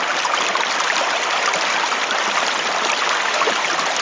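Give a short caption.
A calm river flowing, a steady, even rush of moving water over a shallow rocky bed.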